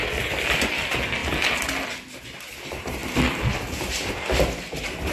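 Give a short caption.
Puppies playing on a laminate floor.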